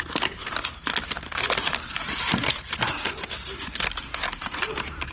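Cardboard packaging handled by a gloved hand: irregular crinkles, rustles and small taps as a new Yamaha oil filter is pulled out of its box.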